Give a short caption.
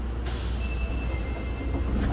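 Inside an Osaka Metro 22 series subway car: a steady low rumble.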